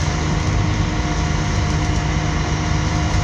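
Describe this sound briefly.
Train running at speed, heard from inside a carriage.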